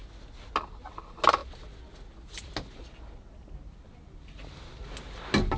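Scattered light clicks and knocks as car wiring connectors are handled, about half a dozen spread over several seconds, with a slightly fuller bump near the end.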